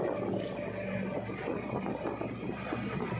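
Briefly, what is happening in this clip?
Jeep Willys driving along, its engine running steadily under the rattle and road noise of the open body.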